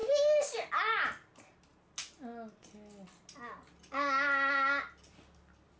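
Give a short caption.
Children's voices talking and calling out in snatches.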